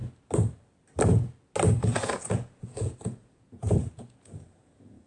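Hand pressing and patting a lump of homemade kinetic sand slime down on a table: a run of dull thunks, about a dozen, quicker in the middle and fainter near the end.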